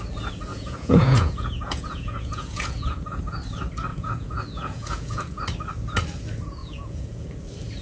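Chickens: a hen clucking in a quick, even series, about five clucks a second, that stops a little past the middle, with high, thin falling peeps over it. A louder falling sound comes about half a second in, and a few sharp clicks.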